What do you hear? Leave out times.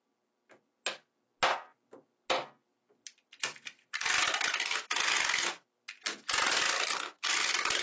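Small metal magnetic balls clicking sharply together as blocks of them are snapped into place, many separate clicks.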